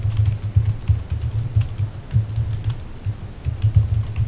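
Computer keyboard typing: a quick, uneven run of keystrokes as a shell command is typed out.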